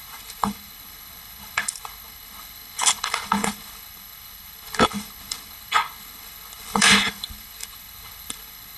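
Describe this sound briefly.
Plastic packaging being opened by hand: scattered clicks, taps and short scrapes as a clear plastic case is cut at with a hobby knife and handled, with a couple of sharper snaps.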